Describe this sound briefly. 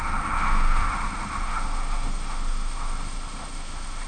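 Wind buffeting the microphone and water lapping against a small fishing boat's hull.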